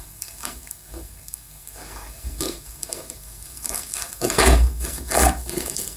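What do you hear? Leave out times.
Steel end-cutting pincers gripping, prying and tearing away old trim from the burlap-wrapped straw body of a rocking horse: scattered clicks, scrapes and tearing.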